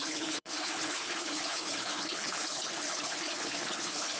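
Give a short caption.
Ginataang langka's coconut-milk sauce simmering and bubbling in the pot: a steady, busy bubbling hiss with small pops, broken by two very short drop-outs.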